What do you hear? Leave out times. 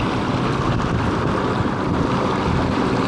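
Steady wind and choppy river water lapping at the shore, with a distant motorboat's engine droning low underneath.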